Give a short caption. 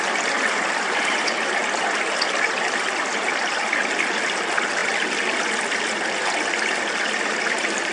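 Steady rushing of flowing water.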